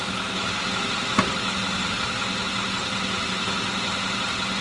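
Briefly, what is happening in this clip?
Hook-lift truck engine idling.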